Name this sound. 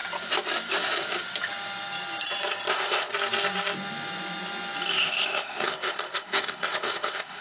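arc welder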